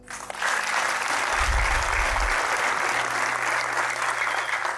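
Audience applauding: a steady patter of many hands clapping that starts about half a second in and dies away near the end.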